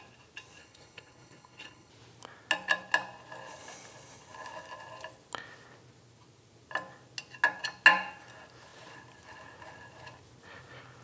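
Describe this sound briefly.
Small steel washers and socket-head cap screws clinking as they are handled and fitted to a servo motor's mounting plate, with a hex key turning the screws. Short metallic clinks with a brief ring come in scattered clusters.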